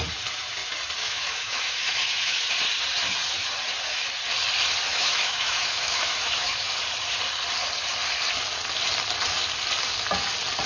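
Raw chicken strips sizzling steadily in hot oil in a non-stick wok over high heat, stirred with a wooden spatula, with a couple of light knocks of the spatula against the pan.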